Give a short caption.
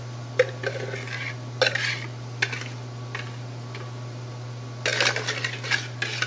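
Wire whisk clinking and scraping against a mixing bowl as chocolate pie filling is poured and scraped out.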